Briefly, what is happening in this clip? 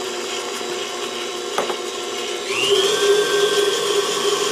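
Electric stand mixer running with its flat beater turning through thick pound cake batter, beating in an egg.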